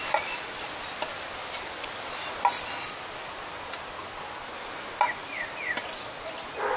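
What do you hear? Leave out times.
Knife cutting tomatoes on a wooden cutting board.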